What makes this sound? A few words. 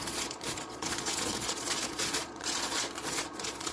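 plastic packaging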